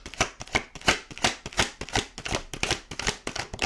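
A deck of tarot cards being shuffled by hand: a quick, even run of crisp card-against-card slaps, about six a second, stopping just before the end.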